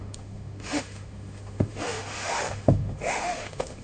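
Zipper of a Sony WH-1000XM4 hard-shell headphone carrying case being pulled open around the case in several short rasping pulls.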